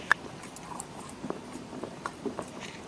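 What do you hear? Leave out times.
Plastic spoon stirring and scraping wet red clay paste in a terracotta pot, with irregular small clicks and taps as it knocks against slate pencil pieces.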